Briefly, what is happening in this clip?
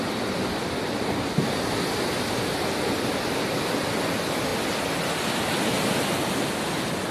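Heavy storm surf breaking against a pier: a continuous rush of crashing waves.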